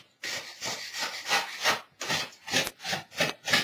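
Metal putty knife scraping along the rim of a plaster casting in short repeated strokes, about two or three a second. The blade is working to free the casting where it is sticking to its mold.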